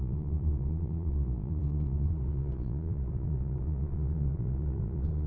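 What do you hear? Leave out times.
Steady low rumble inside the cabin of a 2012 Aston Martin Rapide driving at road speed: tyre and road noise under the drone of its V12 engine.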